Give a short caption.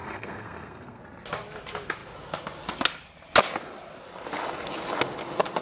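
Skateboard wheels rolling on concrete and asphalt, broken by sharp pops and clacks of tricks and landings.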